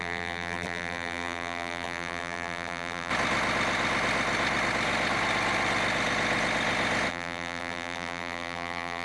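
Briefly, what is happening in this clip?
Caterpillar D8T dozer's C15 six-cylinder diesel running steadily while the hydraulic ripper is worked.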